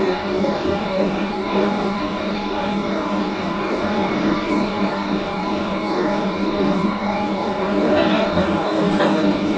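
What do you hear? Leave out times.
Steady drone of a ship's machinery heard over a video-call link.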